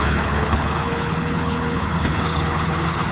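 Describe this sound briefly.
Kubota farm tractor's diesel engine working under load as it pulls a trailer loaded with sacks of rice.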